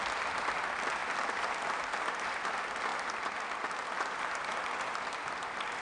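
Audience applauding, a steady round of many hands clapping that eases slightly near the end.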